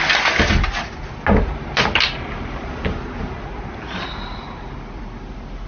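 Rustling for about a second, then three sharp knocks, the last two close together, followed by a faint short high tone and quiet room noise.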